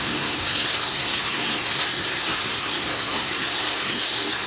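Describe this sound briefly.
Chicken pieces frying in oil in a frying pan over a lowered gas flame: a steady sizzle.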